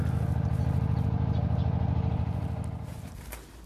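An engine running with a low, rapid, even beat, fading away over the last second or so.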